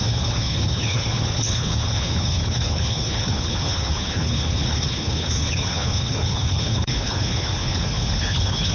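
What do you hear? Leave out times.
Steady dawn chorus of crickets and other insects, a constant high trilling, over a low steady rumble.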